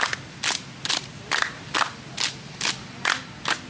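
A group clapping hands in unison, a steady beat of about two claps a second, keeping time for a clapping drinking game.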